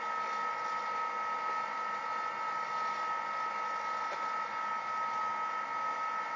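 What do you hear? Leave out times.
Wood lathe started up: a few clicks.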